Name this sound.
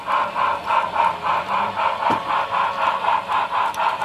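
model train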